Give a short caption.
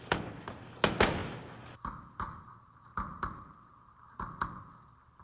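Boxing gloves punching a hanging heavy bag in quick, irregular combinations, each punch a sharp thud.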